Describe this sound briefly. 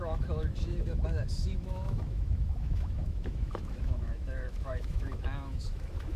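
Wind blowing on the microphone: a steady low rumble.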